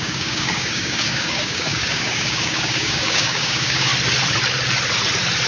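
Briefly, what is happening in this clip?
A dense mass of small fish wriggling and splashing in very shallow water, a steady pattering hiss like light rain.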